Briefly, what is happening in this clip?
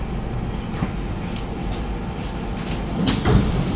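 Interior hum of a Siemens C651 metro train standing at a station, with a few light clicks.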